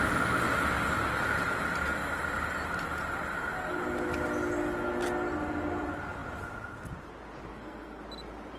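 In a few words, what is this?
train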